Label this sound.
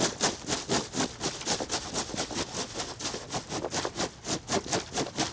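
rake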